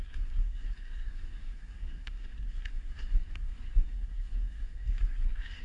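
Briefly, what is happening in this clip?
Footsteps crunching on packed snow at a brisk pace behind a dog on a leash, an uneven run of crisp crunches over a steady low thudding.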